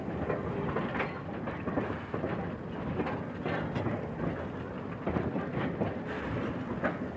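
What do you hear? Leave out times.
1929 Kerr Stuart industrial locomotive hauling a train: a steady running noise, with sharp clicks at uneven spacing as the wheels pass over rail joints.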